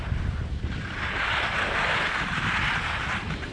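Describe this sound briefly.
Wind rumbling steadily on an action camera's microphone while riding fast downhill.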